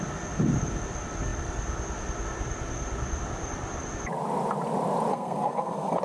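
Steady rushing noise of a small stream, with a thin, high steady tone and a low rumble in the first half that stop abruptly about three and a half seconds in, when a denser rushing takes over.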